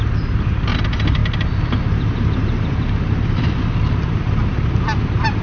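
Geese honking several times near the end, over the steady low rumble of an idling vehicle engine. A brief, rapid rattle sounds about a second in.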